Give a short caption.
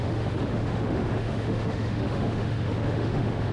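Harley-Davidson Road Glide's V-twin engine running at a steady cruise, with heavy wind noise on the microphone.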